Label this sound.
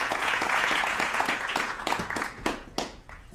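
applause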